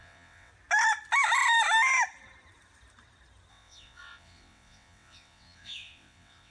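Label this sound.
rooster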